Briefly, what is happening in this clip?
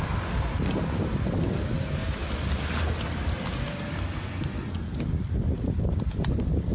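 Wind buffeting the microphone of a camera on a moving road bicycle, a steady low rumble along with tyre noise on pavement.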